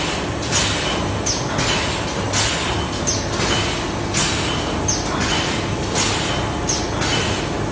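Automatic juice-carton packaging machine running, its printed packaging film feeding in from a roll. A steady machine hum carries a repeating hissing, clacking cycle a little under once a second, with a short falling whistle about every other cycle.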